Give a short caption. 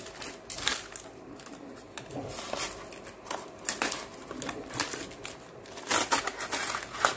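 Cardboard box being cut open with scissors and pulled apart by hand: irregular snips, rips and crinkling of cardboard.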